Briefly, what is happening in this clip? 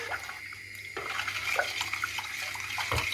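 Metal spoon stirring a thin milk-and-flour custard in a stainless steel pot: liquid swishing, with the spoon scraping and clinking against the pot and a few sharper knocks. It is stirred steadily while it heats so that it does not go lumpy.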